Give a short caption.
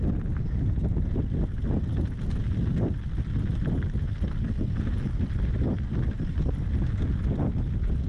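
Santa Cruz Bronson mountain bike ridden fast down dirt singletrack, heard from a helmet-mounted camera: a constant rush of wind and tyre rumble, broken by frequent rattles and knocks as the bike hits bumps and rocks.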